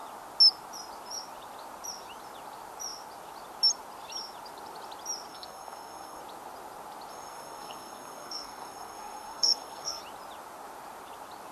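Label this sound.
kingfisher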